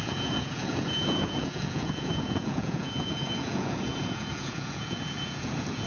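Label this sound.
truck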